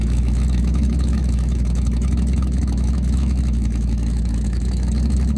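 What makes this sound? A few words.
boat engine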